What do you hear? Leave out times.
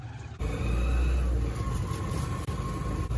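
Motorcycle engine and road noise heard from inside a tricycle's metal sidecar while riding, a steady low rumble.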